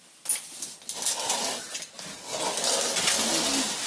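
Mesh storage drawers being pulled and rummaged through: sharp clicks and rattles of the drawers and the items inside. A short cooing voice comes in about three and a half seconds in.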